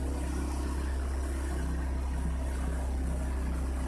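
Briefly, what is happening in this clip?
Engine of a motorised outrigger boat (bangka) running steadily while under way, a constant low drone.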